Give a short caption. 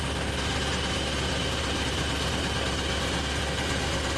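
Kitfox light aircraft's Rotax 912 flat-four engine and propeller running steadily, heard from inside the cockpit: a loud, even engine sound with no change in pitch.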